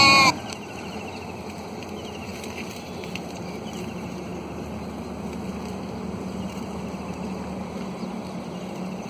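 One loud bleat from the flock of sheep and goats, lasting about a second at the start, followed by steady low background noise.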